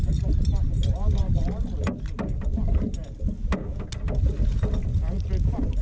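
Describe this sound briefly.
Outboard motor running steadily at trolling speed, a constant hum.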